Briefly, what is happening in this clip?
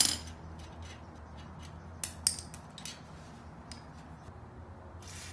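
Scattered metallic clinks and knocks of hand tools and sockets against the ATV's steel front steering knuckle and ball-joint hardware.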